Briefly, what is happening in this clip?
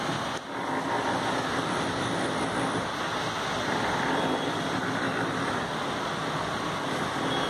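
Steady, dense hiss of rain falling on trees and the street below.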